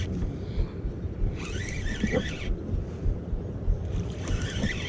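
Spinning reel being cranked to reel in a hooked fish, whirring in three short spells of about a second each, over low wind and water noise on the microphone.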